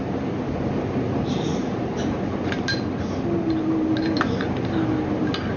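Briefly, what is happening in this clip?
A metal spoon stirring a thick, wet spice paste in a ceramic bowl: a steady scraping with frequent irregular clinks of metal against china.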